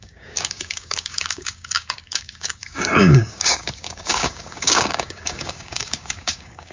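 Foil wrapper of a Pokémon Celebrations booster pack being torn open and crinkled by hand: irregular crackling and ripping, with one louder sound falling in pitch about two and a half seconds in.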